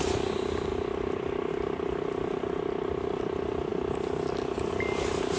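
Steady mechanical hum of a small motor running at a constant pitch, with faint ticking handling noise on top and a brief high beep about five seconds in.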